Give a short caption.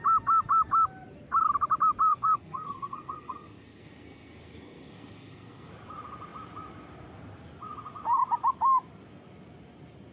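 Local zebra dove (perkutut) cooing. It gives repeated phrases of fast, evenly spaced staccato notes, some ending in lower, bending notes, with short pauses between phrases.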